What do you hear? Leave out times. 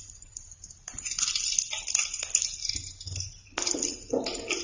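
Curry leaves and mustard seeds sizzling and spluttering in hot oil in an aluminium pot, with irregular crackles and pops.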